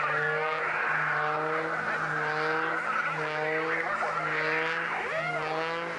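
Aerobatic biplane's piston engine and propeller running hard, the pitch rising and falling in repeated waves as the plane tumbles through its manoeuvres.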